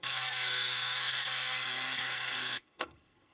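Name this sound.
electric motor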